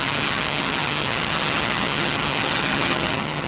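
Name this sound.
surf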